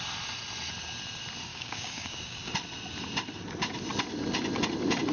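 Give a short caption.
Live-steam scale model of ET&WNC No. 12, a 4-6-0 ten-wheeler, running down the track with a fast, even beat of exhaust chuffs from the stack.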